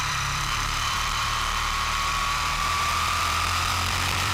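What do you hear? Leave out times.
Sport motorcycle at track speed, heard from a camera mounted low on the bike: engine note under heavy wind rush.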